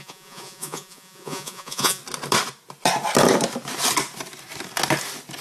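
Plastic shrink-wrap being slit and torn off a cardboard trading-card hobby box, with crinkling, and the box's cardboard lid opened. It comes as a string of short rustling bursts, the loudest about three and a half seconds in.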